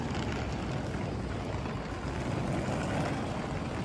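Steady, even outdoor rumble of a city street while walking, with no distinct pitched source.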